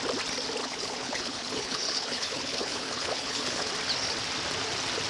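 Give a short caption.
Field recording of a stream, a steady wash of running water.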